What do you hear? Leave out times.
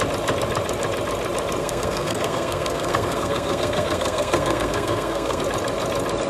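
Electric computerised sewing machine running steadily, stitching a seam through layered fabric and batting.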